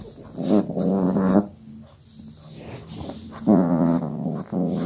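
Puppy growling in play: two drawn-out pitched growls, each about a second long.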